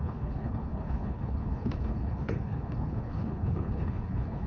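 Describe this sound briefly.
A steady low rumbling noise with a few sharp clicks and knocks, like fishing gear being handled on a kayak.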